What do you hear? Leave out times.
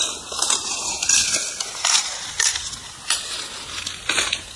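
Twigs and branches snapping and leaves rustling as leafy undergrowth is handled and broken by hand: a string of irregular sharp cracks over a light rustle.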